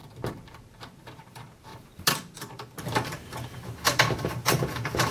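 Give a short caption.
Scattered light clicks and taps, in irregular clusters, of plastic leveler caps being fitted onto metal tub legs and a Phillips screwdriver working at the holes in the legs.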